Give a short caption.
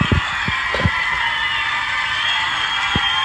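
Studio audience of children cheering and applauding, heard thin and lacking bass through a computer speaker, with a few brief low thumps.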